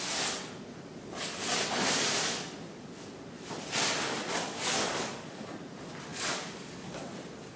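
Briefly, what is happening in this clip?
Rustling and swishing of large fabric costume pieces being shaken and flung, in a string of bursts.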